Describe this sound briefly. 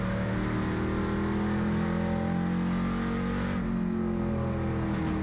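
Limited Late Model stock car's engine at race pace, heard from inside the cockpit. Its pitch climbs and falls again and again as the car accelerates and lifts around the oval.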